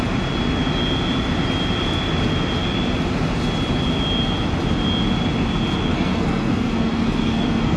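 Loud, steady engine roar from firefighting equipment running at the fire, with a continuous high-pitched whine over it.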